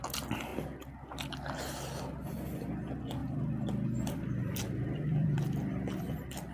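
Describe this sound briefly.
Close-miked chewing and mouth sounds of a person eating, with many sharp wet clicks and smacks.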